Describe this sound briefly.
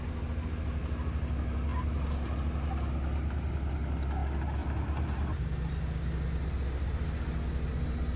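Diesel engine of a heavy earthmoving machine running steadily with a deep, loud rumble.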